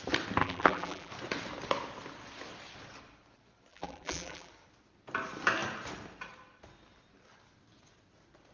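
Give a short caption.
Paper takeaway bags rustling and crinkling in repeated bursts as they are handled and unpacked, with a few light knocks.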